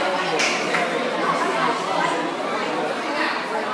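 Indistinct chatter of several people talking at once, with two brief sharp sounds about half a second and a second in.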